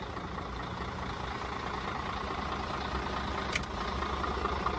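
Heavy diesel truck engine idling steadily, heard from beside the cab. One sharp click about three and a half seconds in.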